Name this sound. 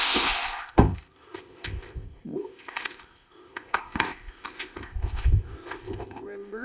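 power tool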